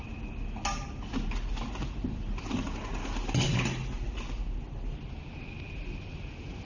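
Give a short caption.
Clinks and knocks of a metal T-handle hex key worked at a bicycle's rear axle.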